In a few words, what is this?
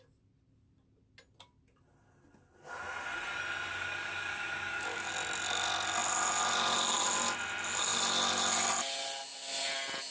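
wood lathe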